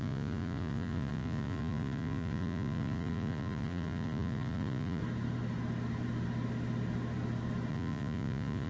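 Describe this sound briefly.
A steady low hum that holds even and unbroken throughout.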